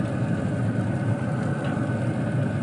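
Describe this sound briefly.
A steady machine hum, even and unchanging, with a few faint clicks as oyster shells are set down on a pellet grill's metal grate.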